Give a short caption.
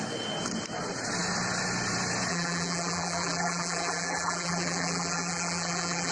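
VI.BE.MAC automatic pattern sewing machine running, its needle stitching through cloth held in an aluminium template clamp.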